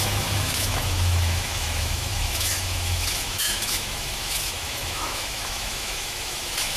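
A knife slicing small red onions held in the hand: a few sharp, crisp cuts, the loudest about three and a half seconds in, over a steady low hiss.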